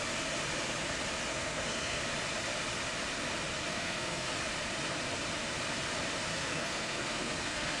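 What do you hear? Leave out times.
Waterfall falling down a rock face: a steady, hissing rush of water and spray.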